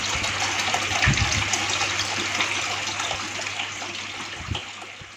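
Aquarium water trickling and splashing, as from a filter outflow, over a steady low hum, with a couple of soft low knocks; it fades out toward the end.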